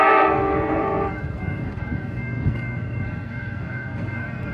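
Train air horn sounding a chord of several notes, stopping about a second in. A steady high ringing follows: the grade crossing's warning bell starting up as the signals activate.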